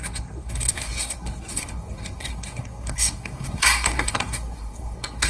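Small plastic clicks and taps from a BMW E46 M3 center console trim panel and its switches being handled and turned over in the hands. A sharp click comes about three and a half seconds in and another near the end.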